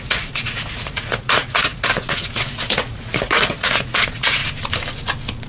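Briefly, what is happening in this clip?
A deck of tarot or oracle cards shuffled by hand: a brushing slide of cards.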